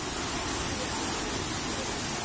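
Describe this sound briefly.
Steady rushing hiss of a tall waterfall, some 50 m high, plunging into its pool, heard close enough for its spray to reach.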